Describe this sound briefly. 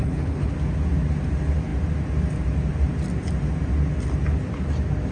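Steady low hum of background machinery.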